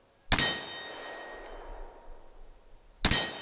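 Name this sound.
revolver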